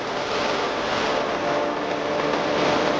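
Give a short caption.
F-35's jet engine running on the ground.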